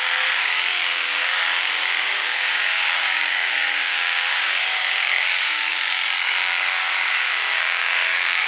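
Corded electric horse clippers running steadily, a pitched hum with a bright hiss over it, as the blades cut fine hair on a horse's cheek and muzzle.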